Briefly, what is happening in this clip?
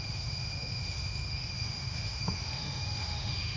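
Steady high-pitched insect drone from a chorus of insects, over a low rumble.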